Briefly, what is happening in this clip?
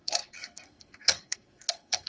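Irregular clicks and taps of small hard-plastic toy-train parts being handled, pressed and fitted together by hand on a tabletop.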